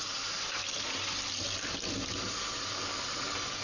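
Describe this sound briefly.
Washing an oven dish in a stainless steel sink: tap water running and sloshing through soapy water while the dish is scrubbed and rinsed. Sharp knocks come now and then as the dish bumps the sink.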